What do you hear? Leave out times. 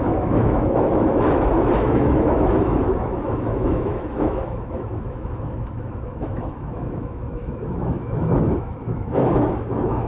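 Running sound inside an Osaka Metro 23 series subway car, renewed with Hitachi IGBT inverters.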